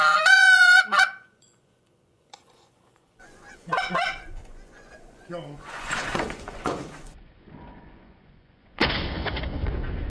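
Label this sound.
goose call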